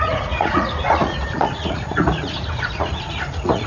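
Chickens clucking, a scatter of short, sharp calls.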